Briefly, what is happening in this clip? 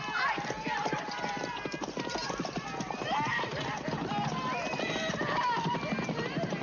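Horse hooves clattering on a hard dirt lane as a rider gallops through, under continual screaming and wailing of women and children.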